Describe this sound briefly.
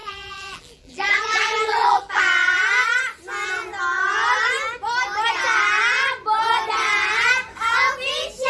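A group of young girls singing together.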